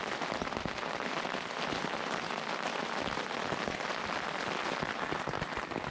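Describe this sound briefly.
Heavy freezing rain hitting the fly of a NatureHike Vik tent, heard from inside: a steady hiss dense with many sharp individual taps.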